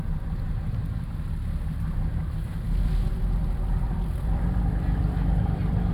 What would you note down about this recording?
Fishing boats, Traveling through, Sony PCM D50 + Soundman OKM II